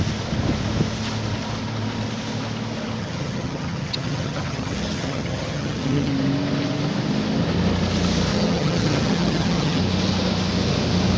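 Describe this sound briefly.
Motorboat engine running under way, with water rushing along the hull and wind buffeting the microphone.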